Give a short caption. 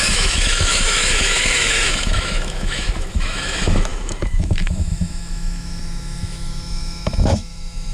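RC drift car running on asphalt.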